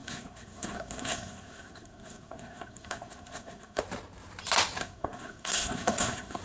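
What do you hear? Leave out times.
Scissors cutting packing tape on a cardboard box and the flaps being pried open: scattered scrapes, snips and short rips.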